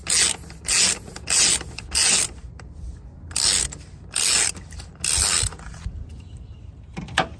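Socket ratchet clicking in seven short strokes, with a pause after the fourth, as a hex 12 socket unscrews the oil filter housing cap counterclockwise. Two sharp clicks near the end.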